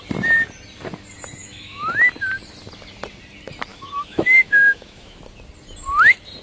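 A person whistling a series of short, clear notes, several of them sliding upward. Faint high bird chirps sound in the background.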